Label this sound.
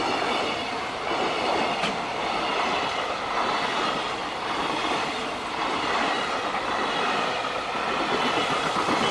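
freight train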